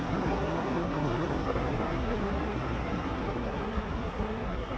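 Steady, loud rush of ocean surf breaking on the shore, with a constant low rumble and no distinct events.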